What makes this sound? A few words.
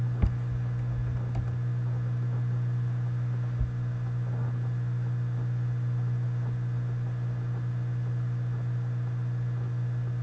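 computer keyboard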